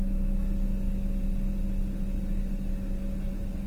Sound effects > Other
shopping cart. recorded with a zoom F3, homemade piezo pickup, and a diy piezo preamp kit